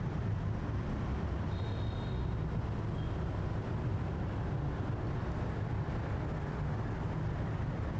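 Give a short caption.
Steady, loud noise of busy street traffic, vehicles running past continuously.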